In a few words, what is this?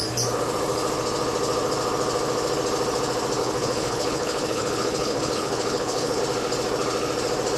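air compressor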